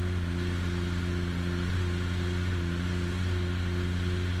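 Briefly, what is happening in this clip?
A construction machine's diesel engine running steadily at a constant speed.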